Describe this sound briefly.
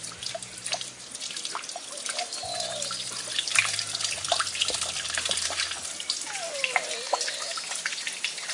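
Birds chirping and calling.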